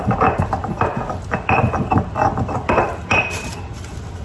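Stone pestle pounding and grinding in a volcanic-stone molcajete: a quick, irregular run of hard stone-on-stone knocks and scrapes, some with a short ring, that stops about three and a half seconds in.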